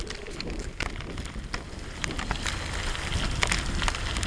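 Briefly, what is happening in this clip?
Wind and handling noise on the microphone of a handheld camera carried by a moving cyclist: a steady low rumble with crackle.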